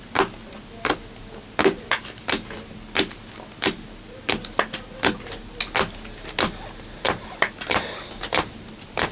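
Stack of trading cards in clear rigid plastic holders being shuffled by hand. The hard plastic cases click against each other in a series of sharp, irregular clicks, about two a second.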